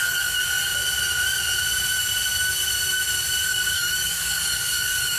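HoverAir X1 mini drone's propellers running in flight: a steady high-pitched whine.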